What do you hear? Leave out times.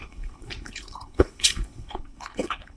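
Close-miked chewing and biting of spider-shaped Trolli gummy candies: an irregular run of sharp, wet mouth clicks and smacks as the soft chewy gummy is worked between the teeth.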